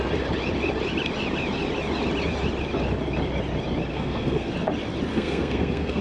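Steady rushing noise of wind and sea against a moving boat, with a thin wavering high squeal over it that fades out near the end.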